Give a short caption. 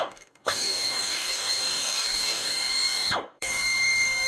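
Air-powered chamfering tool running in short bursts: a steady high whine over a hiss of air. A brief blip comes first.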